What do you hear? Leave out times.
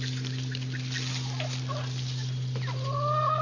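Cherry-tree leaves and branches rustling and crackling as cherries are picked by hand.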